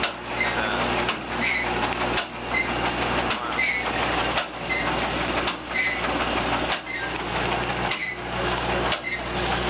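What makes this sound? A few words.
steam engine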